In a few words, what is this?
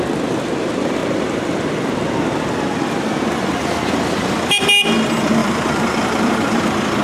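tractor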